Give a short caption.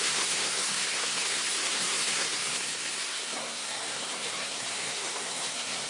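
Man-made garden waterfall: water spilling over rock boulders and splashing into a shallow pool, a steady rushing splash.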